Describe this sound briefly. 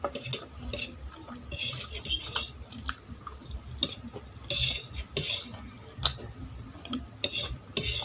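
Metal fork clicking and scraping on a ceramic plate as the last noodles are gathered up, with quiet chewing in between. There are many short clinks and several longer scrapes.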